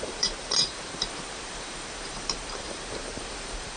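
Four sharp metal clicks from a camper door lock mechanism being taken apart by hand. The loudest is under a second in, and the last, fainter one comes about two and a half seconds in.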